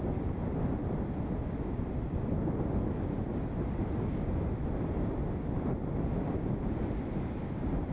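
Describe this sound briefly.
Ocean surf with a steady, deep rushing roar and no separate crashes standing out.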